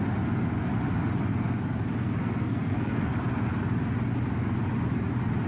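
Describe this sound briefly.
A tractor's engine running steadily as it pulls a propane flame weeder, with a steady rush from the weeder's long row of burning propane burners.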